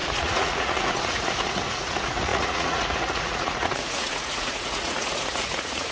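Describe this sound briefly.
Heavy summer downpour, rain hissing steadily on leaves, paving and puddles. Its level shifts abruptly several times.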